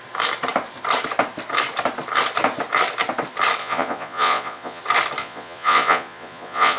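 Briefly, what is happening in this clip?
Hand ratchet with a socket clicking in short runs of quick clicks, with pauses between, as screws are tightened by hand into a new backpack-blower frame until they are snug.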